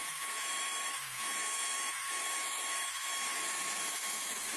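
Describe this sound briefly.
KiCA Jetfan handheld electric air blower running with a steady high whine over the rush of air.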